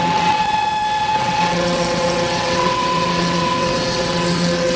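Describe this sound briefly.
Electric guitar noise drone: several steady held tones over a hiss.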